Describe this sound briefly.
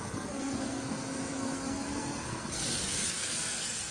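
Four shop vacuums running together, pulling air through a 4-inch corrugated hose into a 55-gallon steel drum: a steady rushing hiss as the hose sucks up wood chips.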